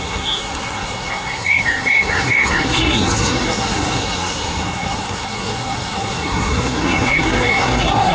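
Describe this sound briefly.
Small birds chirping over a steady hiss of running water.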